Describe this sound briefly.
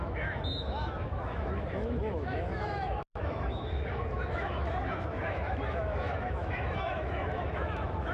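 Overlapping voices of players and onlookers calling and shouting during a flag football game, inside a large air-supported sports dome.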